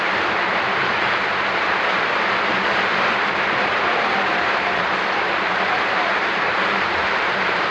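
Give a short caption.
Opera house audience applauding, a long, steady ovation with no orchestra or singing.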